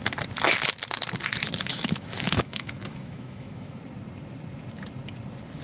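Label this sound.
foil wrapper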